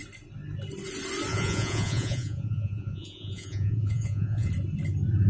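Industrial single-needle lockstitch sewing machine stitching a neckline seam, its motor and needle running as a steady low hum with a rapid stitching texture, with a short rush of fabric rustling about half a second in and light ticks later on.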